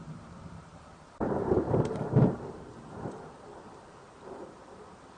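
A sudden loud rumbling clatter that starts about one and a half seconds in and fades over the next second and a half, followed by a few small knocks: handling noise from the robot parts being worked on the table close to the camera.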